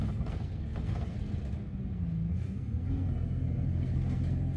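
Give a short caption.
Inside a service bus on the move: the engine runs loudly, its note climbing and dropping several times as the bus pulls through the gears. Interior rattles clatter now and then over the engine.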